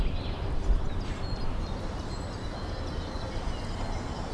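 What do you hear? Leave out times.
Outdoor ambience of small birds calling, many short high chirps throughout.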